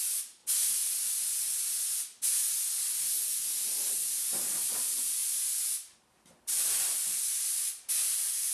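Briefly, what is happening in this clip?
Handheld electric router starting up, running steadily at full speed.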